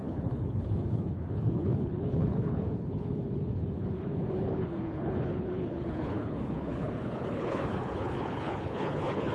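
Boeing 737-800 airliner's CFM56-7B jet engines on final approach with the gear down, passing close by: a steady low rumble with a wavering tone that dips about five seconds in, and a higher jet hiss building from about seven seconds in.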